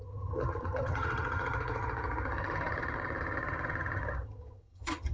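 Domestic electric sewing machine stitching a quarter-inch seam through cotton quilt pieces. It speeds up over about a second, runs at a steady, rapid stitch rhythm for about three seconds, then slows to a stop, with a few sharp clicks just after.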